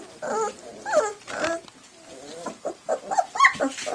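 Bernese Mountain Dog puppies, three to four weeks old, yipping and growling at play: a rapid string of short, high, bending cries mixed with low grumbles, busiest near the end.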